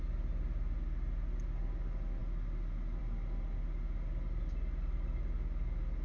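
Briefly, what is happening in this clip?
Steady low engine drone of a parked, idling tool truck, heard from inside its cargo area, with a couple of faint small ticks.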